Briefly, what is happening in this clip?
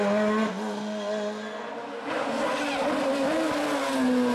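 Sport-prototype race car's engine at full throttle on a hill climb, its pitch climbing as it revs up through the gears and dropping on the brakes into each bend, again and again.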